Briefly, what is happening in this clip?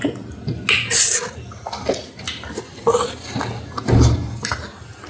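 Close-up eating sounds of oats fufu and slimy okra soup eaten by hand: irregular wet smacks of lips and fingers, sticky squelches and chewing.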